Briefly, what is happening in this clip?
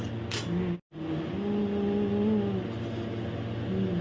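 Metal spatula scraping and tapping against a steel kadai as semolina and peanuts are stirred and roasted, over a steady low hum.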